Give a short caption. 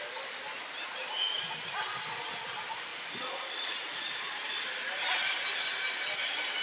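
A bird calling over and over.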